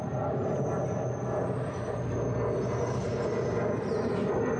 Cl., Chía, Cundinamarca, Colombia - Park Day
Park Day. This soundscape was recorded in Chía, near a main road, at 5 o'clock in the afternoon. We can identify sounds mainly of people walking and talking, children playing, people playing sports, swings squeaking, wind and birds. We can also hear a light traffic in the background, and an airplane passing over the place.
24 November